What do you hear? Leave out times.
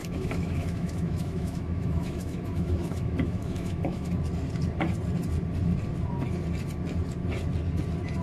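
Fresh corn kernels being crushed and rubbed by hand on a wooden plate: soft, steady mashing with a few sharp knocks against the wood, over a steady low hum.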